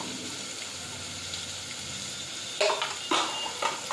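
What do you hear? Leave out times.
Chopped tomatoes and onion sizzling steadily in oil in an open pressure cooker on a gas flame.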